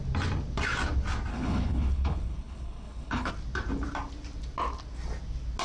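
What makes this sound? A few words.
spoon and pan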